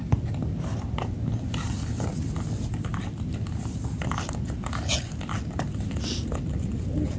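Low rumble of wind on the microphone with many scattered crunchy clicks and crackles.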